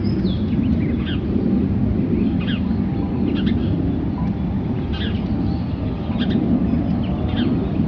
Freixo de Espada À Cinta, Portugal
Freixo de Espada À Cinta, Praia Fluvial, Portugal Mapa Sonoro do Rio Douro Douro River Sound Map
20 February 2014